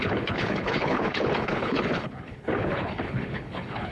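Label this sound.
pick and shovel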